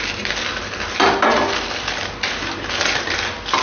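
Wooden spatula stirring dry red chillies as they roast in a stainless steel pan: irregular scrapes against the metal and the dry rattle of the chillies, the sharpest strokes a little over a second in.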